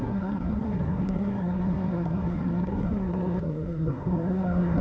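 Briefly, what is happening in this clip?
A small cabin boat's engine running steadily under way, with rushing wind and water noise.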